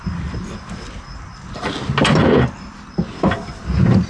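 Cub Cadet mower deck dragged across a wooden board: a scraping slide about two seconds in, then a sharp knock and a shorter scrape near the end.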